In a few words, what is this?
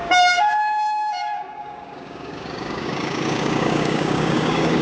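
diesel locomotive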